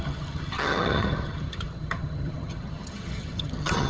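Two sudden knocks, about a second in and again near the end, each ringing on briefly in the hard-walled milking parlour, with a few faint clicks between them.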